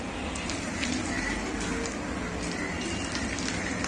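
A hand beating thick urad dal batter in a bowl, mixing in the spices: faint, irregular soft squelches and ticks.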